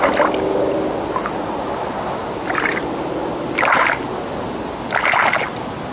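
Kayak paddle strokes: the blade dipping and pulling through the water, each stroke a short splash and trickle. Four strokes, the last two the loudest.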